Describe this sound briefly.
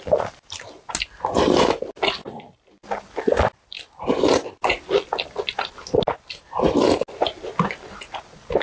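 Close-miked eating of Jolly Pong puffed-wheat cereal and Oreo cookies soaked in milk.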